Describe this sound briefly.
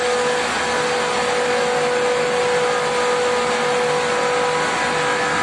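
165-ton air-cooled chiller with a twin-screw R134a compressor running, giving a steady high whine over constant machine noise.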